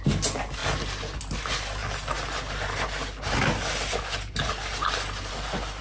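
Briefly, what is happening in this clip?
A slice of spicy stuffed-crust pizza being bitten into and chewed.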